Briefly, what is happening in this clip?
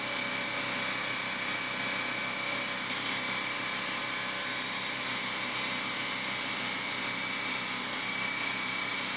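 HVLP gravity-feed spray gun running on compressed air at 22 PSI while spraying unthinned primer: a steady hiss of air with a thin, steady high whistle through it.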